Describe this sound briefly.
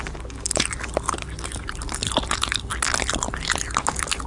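ASMR mouth sounds close to a microphone: rapid wet clicks and smacks of lips and tongue.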